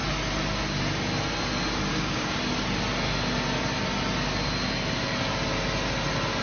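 Steady running noise of a steel pipe mill's roll-forming line: an even hiss over a low hum, with a few faint steady tones and no distinct knocks.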